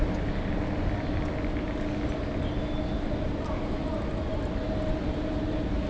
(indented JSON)
{
  "title": "S-Bahn, Am Hauptbahnhof, Frankfurt am Main, Deutschland - S-Bahn to the airport",
  "date": "2020-04-24 16:05:00",
  "description": "Ride to the airport in a very empty train...",
  "latitude": "50.11",
  "longitude": "8.66",
  "altitude": "112",
  "timezone": "Europe/Berlin"
}